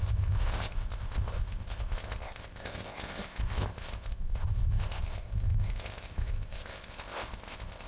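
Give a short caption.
Plastic poly mailer bag crinkling and tearing as hands rip it open.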